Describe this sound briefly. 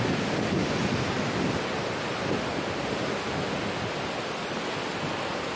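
Sea surf breaking on the shore with wind on the microphone, a continuous rush of noise that swells and eases.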